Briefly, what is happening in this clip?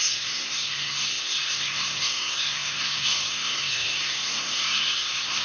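Angle grinder cutting into the sheet-metal body of a Land Cruiser.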